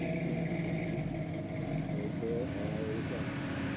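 Car engine running steadily with some revving.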